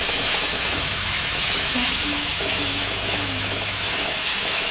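Thick masala paste of onion, tomato, ginger and garlic sizzling steadily in ghee in a kadhai, stirred and scraped with a wooden spatula.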